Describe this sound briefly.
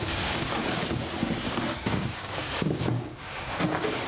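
Continuous rustling and crackling with scattered knocks, from plastic disposable litter boxes and a plastic bag being handled and set down on the floor.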